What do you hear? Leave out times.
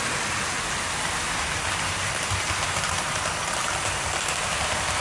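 OO gauge model trains running around the layout, Gresley A4 locomotives hauling coaches: a steady rushing rumble of wheels rolling on the track.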